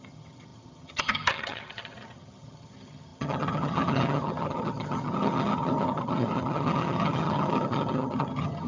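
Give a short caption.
Electromechanical sculpture of wood and steel.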